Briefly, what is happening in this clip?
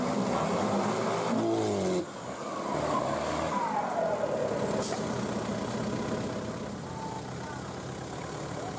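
Off-road 4x4's engine revving in repeated surges under load as it climbs a muddy bank.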